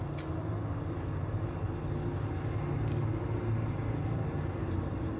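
A steady low rumble throughout, with a few faint light clicks of a small knife and fingertips working the skins off soaked garlic cloves.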